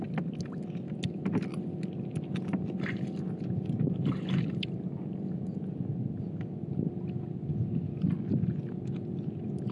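Gill net being hauled by hand over the side of a small boat: faint drips and scattered light knocks, a few louder ones near the middle, over a steady low drone.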